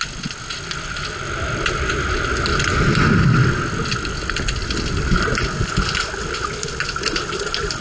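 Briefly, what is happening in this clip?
Sea surge heard underwater just below the surface.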